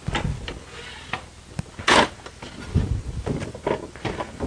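Short knocks, taps and slides of a piece of wooden quarter-round molding being handled and set against the fence on a miter saw table, with one sharper knock about one and a half seconds in.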